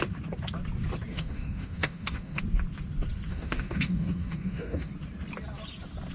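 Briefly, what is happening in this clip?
A steady, high-pitched chorus of insects, with scattered light clicks and crinkles from a paper food wrapper being handled during eating.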